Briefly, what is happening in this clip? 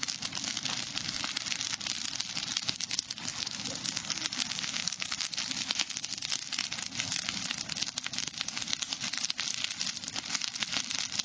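Small brush fire of pine straw, leafy branches and sticks burning, with a dense, steady crackle of fast little snaps and pops.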